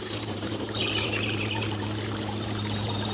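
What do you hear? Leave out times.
Tiered garden fountain splashing steadily under a low hum.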